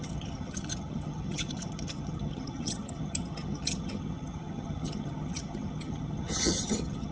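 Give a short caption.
Spaghetti with egg, onion and ham frying in a wok: a light, steady crackle of hot oil, with a low steady hum underneath.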